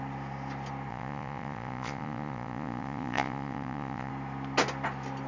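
Hydraulic fly ash brick press running, its motor and pump giving a steady low hum, with a few sharp metallic knocks from bricks and moulds being handled on the machine's tables, the loudest about four and a half seconds in.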